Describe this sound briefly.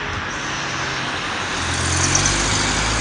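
A car driving past close by on the road.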